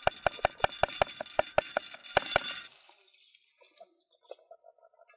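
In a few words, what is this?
knife chopping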